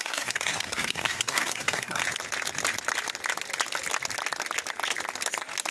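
Crowd applauding, a dense, steady clatter of many hands clapping.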